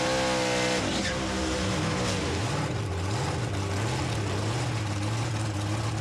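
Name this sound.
race truck engine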